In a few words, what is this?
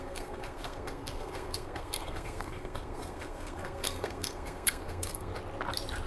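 eating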